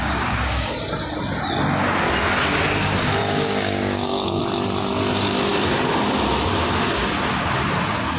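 A motor vehicle engine passes close by, swelling about two and a half seconds in and fading a few seconds later, over a steady rush of outdoor noise.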